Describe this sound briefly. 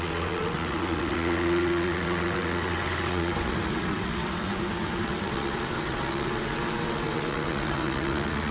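Turbocharged VW 1.8T four-cylinder engine with an F21T hybrid turbo, running on a chassis dyno.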